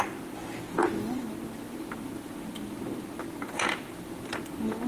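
Wooden puzzle pieces knocking lightly as they are handled and set down on the table and in the tray: three clear clacks, the loudest a little under four seconds in, with fainter ticks between.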